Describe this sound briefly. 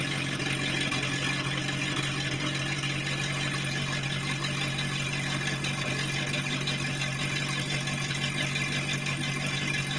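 Boat's inboard engine on a MerCruiser Bravo sterndrive, run on the trailer with a hose supplying cooling water, on a test run after a new water pump impeller and gimbal bell housing.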